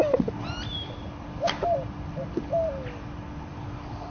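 Birds calling outdoors: quick high chirps about a second in, then a few short, low falling calls. A single sharp click cuts in a little under two seconds in.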